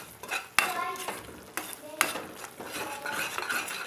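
Slotted metal spatula stirring thick masala gravy in a stainless steel kadai, with a few sharp clinks and scrapes of metal on the pan.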